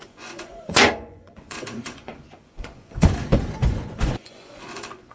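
A sharp plastic click about a second in, then a cluster of knocks and thumps as a clamp mount is fastened to the lid and control panel of a top-loading washing machine.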